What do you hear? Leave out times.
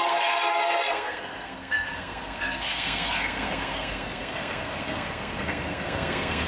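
Diesel locomotive horn blowing the grade-crossing signal, long, long, short, long.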